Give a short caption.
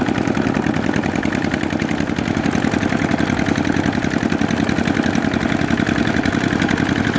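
Two-wheel walking tractor's single-cylinder diesel engine running steadily under load as it drags through wet paddy mud, a rapid, even chugging.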